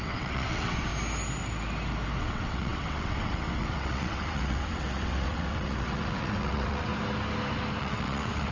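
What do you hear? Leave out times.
Utility bucket trucks driving past in a convoy.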